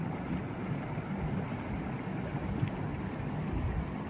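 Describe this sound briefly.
Shallow river water running steadily over rocks.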